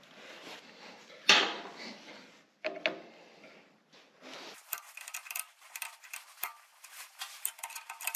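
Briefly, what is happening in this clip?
Metal tools and parts clinking and tapping.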